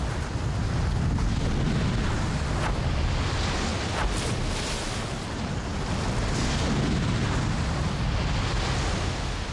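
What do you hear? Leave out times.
Glacier front calving: huge blocks of ice collapsing into the sea with a heavy, continuous rumble and crashing water.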